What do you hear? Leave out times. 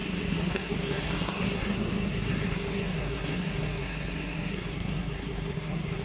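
A steady mechanical hum, like a motor or engine running.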